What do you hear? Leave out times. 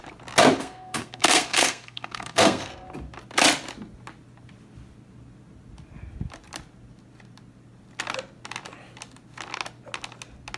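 Plastic clicks and clacks of a Nerf blaster being handled and reloaded with foam ball rounds.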